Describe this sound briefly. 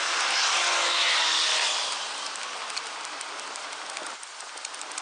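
A road vehicle passing by.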